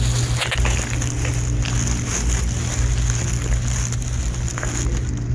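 Outdoor ambience in a snowstorm: a steady low hum under a hiss, with a few sharp clicks in the first second.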